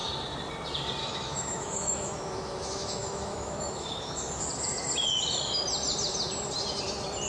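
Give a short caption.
Small birds chirping and trilling continuously, many high, quick calls overlapping, over a faint steady hum.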